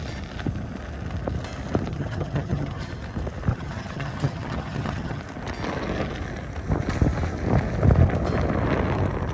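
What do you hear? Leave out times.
Gotway MSX electric unicycle rolling over a dirt and gravel road.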